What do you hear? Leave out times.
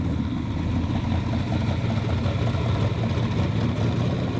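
Car engines running, their low rumble rising and falling as they rev.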